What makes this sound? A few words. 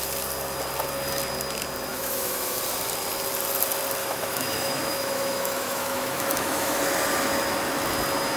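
vacuum cleaner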